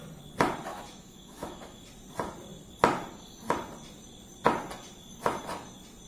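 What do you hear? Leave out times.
Kitchen knife dicing a tomato on a plastic cutting board.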